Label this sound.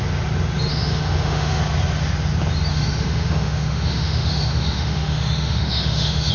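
bird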